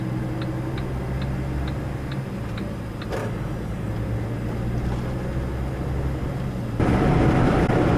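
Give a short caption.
Truck engine drone heard from inside the cab.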